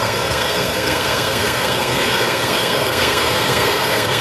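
Steady rushing noise of petrol, sprayed by fuel injectors out of the ports of an inlet manifold, burning in large billowing flames.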